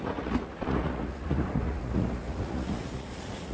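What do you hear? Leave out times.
Stormy-sea ambience recording: a steady wash of storm noise.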